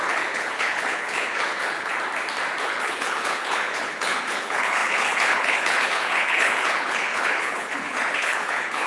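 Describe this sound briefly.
Audience applauding.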